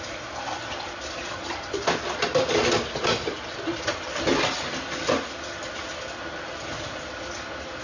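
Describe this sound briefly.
A pot of water and a pan of tomato sauce heating on the hob: a steady watery hiss of liquid coming up to the boil.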